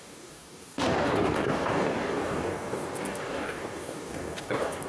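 Aerial fireworks shell exploding with a loud boom about a second in that echoes and dies away over several seconds. A second, sharper bang comes near the end.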